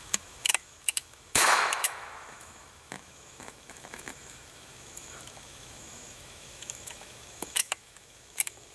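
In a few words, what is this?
rifle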